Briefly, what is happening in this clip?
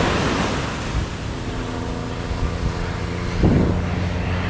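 Atlantic Ocean surf: waves breaking and washing up the beach in repeated swells, with wind buffeting the microphone.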